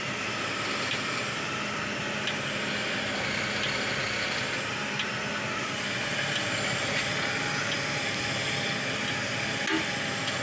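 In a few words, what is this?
fence charger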